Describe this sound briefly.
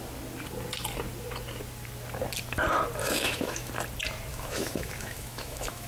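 A person eating chicken adobo and rice by hand, close to the microphone: repeated bites and chewing with scattered short clicks.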